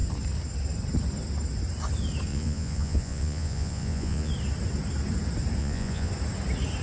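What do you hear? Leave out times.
Forest ambience: insects keep up a steady high-pitched drone over a low rumble.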